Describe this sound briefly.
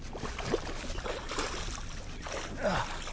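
Water splashing and sloshing at the boat's side as a hooked king mackerel thrashes at the surface while being netted.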